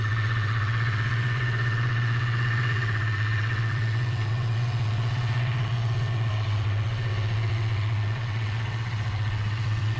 Arbeitsgeräusche im Ort. In der Senke auf einem Bauernhof wird mit einem Traktor Heu in die Scheune eingebracht. Auf einem Hügel wird parallel Holz geschnitten.
Work sounds in the village. In a valley at a farmhouse a tractor transports hay into the stable. On a hill a man saws wood.